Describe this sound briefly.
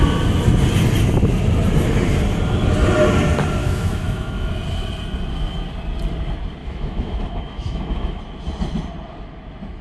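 DB class 442 (Bombardier Talent 2) electric multiple unit pulling away and passing close by. Its traction motors give several whines that climb steadily in pitch as it accelerates, over heavy wheel and rolling noise.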